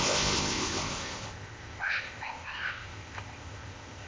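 A steady rushing hiss that cuts off abruptly about one and a half seconds in. After that come short, high voices of children in the background.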